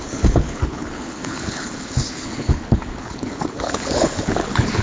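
Irregular soft thumps and scuffs of close-up movement in snow, as a pug scrambles about and feet shift around the microphone, with a few sharper knocks, the loudest about three seconds in.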